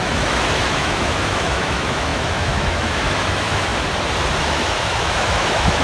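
Atlantic surf breaking and washing up a sandy beach, heard as a steady, even hiss of water.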